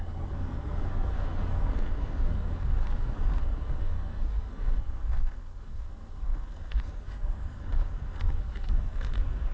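Four-wheel-drive vehicle climbing a steep, rutted dirt track, heard from inside the cabin: its engine gives a steady deep rumble under load, and sharp knocks and rattles come from the bumps over the last few seconds.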